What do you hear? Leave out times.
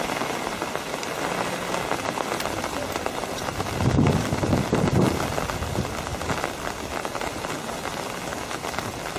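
Steady patter of light rain, an even hiss with scattered small ticks.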